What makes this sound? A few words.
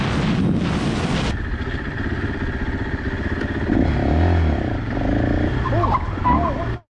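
motorcycle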